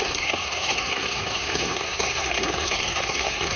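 Steady trickle of running water, an even hiss with no distinct splashes.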